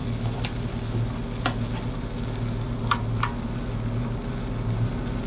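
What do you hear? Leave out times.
A few light clicks and taps of a plastic spatula against a black electric skillet as garlic slices are stirred in foaming butter, over a steady low hum.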